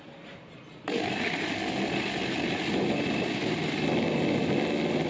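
Electric blender switched on about a second in, its motor then running steadily as it purees chopped pandan leaves.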